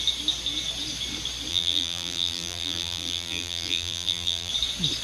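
Steady chorus of crickets and other insects, with a low note repeated about five times a second until shortly before the end, then two short falling calls.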